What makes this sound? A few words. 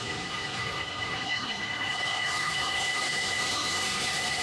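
crossing bell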